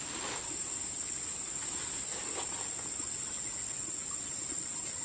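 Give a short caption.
Steady high-pitched drone of an insect chorus in the forest, one unbroken tone throughout. Scattered light clicks and rustles sit under it.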